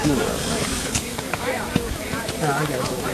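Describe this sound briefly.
People talking indistinctly, with a few faint knocks of a horse's hooves on soft, muddy ground.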